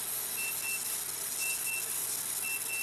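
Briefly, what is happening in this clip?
Fiber laser engraving stainless steel.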